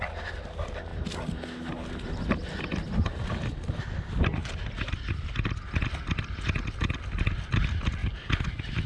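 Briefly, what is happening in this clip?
Footsteps of a person walking over dry grass and dirt, an irregular run of short rustling steps, over a steady low rumble.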